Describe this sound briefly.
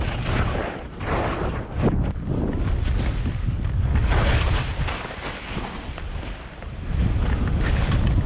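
Wind buffeting the microphone of a skier's camera during a fast descent, with Faction skis hissing and scraping through soft snow. The rush swells and eases several times with the turns.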